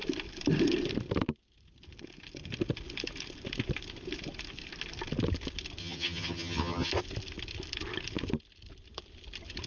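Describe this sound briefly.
Water sounds picked up by a camera held underwater in shallow sea: a steady hiss with small clicks and crackles and occasional low sloshing swells.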